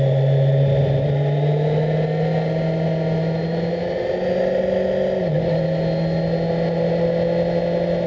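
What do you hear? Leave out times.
Kawasaki Z1000SX inline-four engine heard on board while riding.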